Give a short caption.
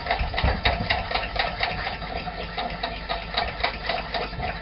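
A spoon beating dressing in a small metal bowl: rapid, even clinking strokes.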